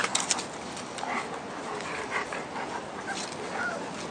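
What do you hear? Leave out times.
Five-week-old Boerboel puppies giving short, high whimpers and squeaks.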